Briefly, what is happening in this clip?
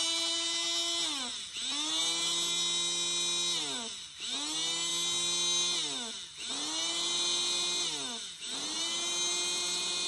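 Electric hydraulic rebar cutter's motor running in repeated cycles.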